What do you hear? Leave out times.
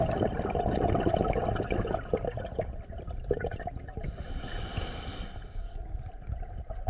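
Scuba breathing heard underwater through an open-circuit regulator.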